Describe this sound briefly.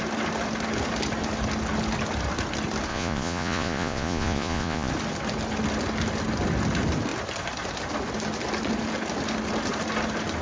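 Fishing boat's engine running with a steady hum under a constant hiss of rushing or spraying water.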